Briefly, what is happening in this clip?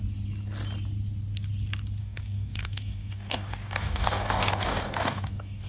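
Paper sandwich wrapper and a small plastic mayonnaise packet rustling and crinkling as they are handled, a scatter of small irregular crackles.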